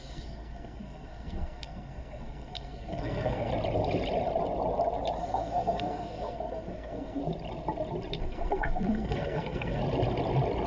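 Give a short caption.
Scuba diver breathing through a regulator underwater: slow breaths, each a short hiss on the inhale and a longer bubbling rumble as the exhaled air escapes.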